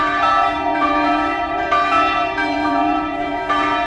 Katarina-Sofia, Södermalm, Stockholm, Suecia - Bells
Campanes.
Bells.
Campanas.